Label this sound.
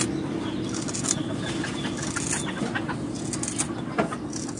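rooster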